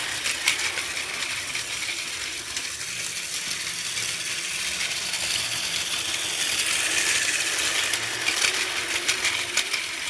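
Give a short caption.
Battery-powered Plarail toy train, a 400 series Tsubasa coupled to an E4 series Max Yamabiko, running on plastic track. Its motor and gears make a steady whir, and its wheels click and rattle over the track.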